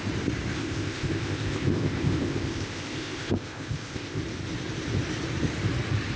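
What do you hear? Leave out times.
Storm wind blowing hard, rumbling and buffeting on the microphone, with a few sharp knocks scattered through.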